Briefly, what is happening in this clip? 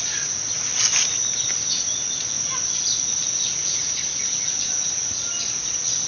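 Steady high-pitched insect chorus, with a few scattered soft knocks.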